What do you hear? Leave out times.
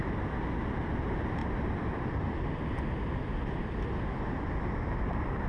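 Steady rush of white water churning below a river dam, an even noise that does not change.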